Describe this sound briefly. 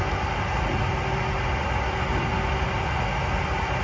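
Steady low rumble and hiss aboard a Boeing 717-200 airliner.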